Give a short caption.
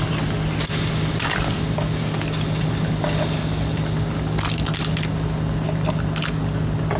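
Cubes of tofu pushed off a wooden cutting board with a knife, dropping and splashing a few at a time into a pot of boiling water, with knife-on-board scrapes and knocks.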